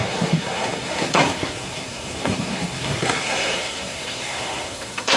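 Scattered knocks and clatter over softer handling noise, with a louder bang about a second in and another near the end.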